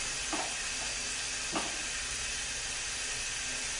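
Tomato-and-spice masala sizzling gently in a nonstick pan, a steady hiss, with a few brief scrapes of a silicone spatula stirring it.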